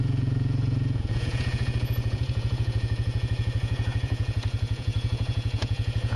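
Off-road vehicle's engine idling with a low, even putter of about eleven beats a second.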